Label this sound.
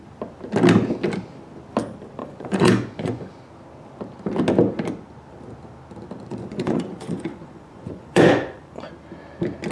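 rivet tool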